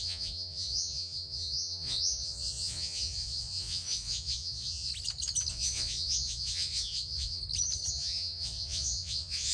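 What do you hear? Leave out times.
Sunbird calls.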